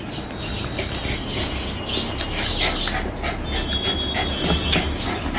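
Fingers squishing and mixing rice with chicken curry gravy on a plate, with wet clicks and chewing sounds. A thin high whine comes and goes twice in the middle.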